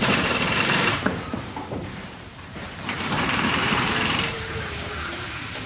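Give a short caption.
Factory production machinery running.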